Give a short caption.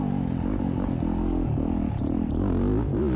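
Yamaha YZ450F four-stroke motocross engine heard up close from on the bike, at race speed. Revs rise and fall again and again as the rider works the throttle and gears through ruts, corners and jumps.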